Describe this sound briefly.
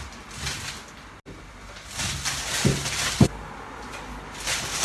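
Plastic grocery bags rustling and fruit and vegetables being handled and set into plastic baskets, with a few soft knocks.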